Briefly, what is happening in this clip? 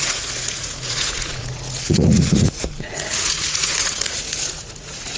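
Onion plants being pulled and handled, their leafy tops rustling and crackling in uneven waves. There are several short low thumps along the way.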